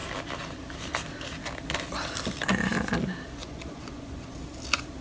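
Light handling of planner paper and stickers: scattered small clicks and taps, with a short stretch of rustling and scraping about one and a half to two and a half seconds in.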